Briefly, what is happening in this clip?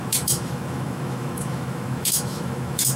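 A handful of faint, sharp computer mouse clicks over near-silent room tone.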